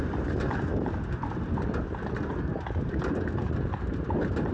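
Horse's hooves clip-clopping on the paved road as it pulls a cart, a string of short sharp strikes over a steady low rumble.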